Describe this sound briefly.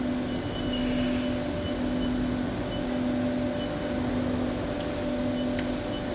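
Five-axis CNC machining centre running a dry simultaneous 5-axis chamfering pass with a chamfer mill, heard through the closed enclosure door.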